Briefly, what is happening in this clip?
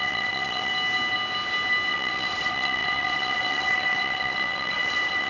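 Dutch automatic half-barrier level crossing warning bells ringing without a break, a steady high ring of several tones. They signal that the barriers are down and a train is approaching.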